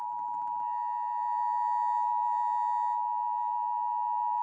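Emergency Alert System two-tone attention signal relayed by radio station KNCT: a steady, loud held tone of two close pitches, played through a computer's speakers. It announces that an emergency alert, here a severe thunderstorm warning, is about to be read.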